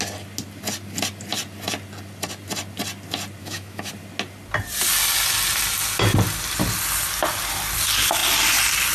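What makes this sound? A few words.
knife, sizzling food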